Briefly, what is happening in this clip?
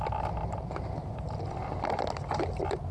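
Close handling noise of tactical gear being adjusted.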